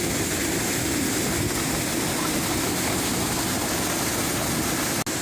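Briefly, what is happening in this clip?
A large waterfall's water falling and crashing: a loud, steady rushing noise.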